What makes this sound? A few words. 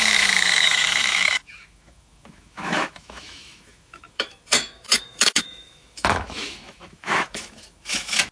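power tool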